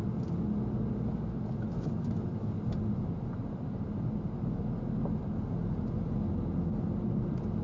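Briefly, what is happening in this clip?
Car cabin road noise while driving slowly in traffic: a steady low rumble of engine and tyres heard from inside the car.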